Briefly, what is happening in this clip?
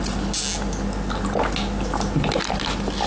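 Sipping and swallowing tea from a glass mug.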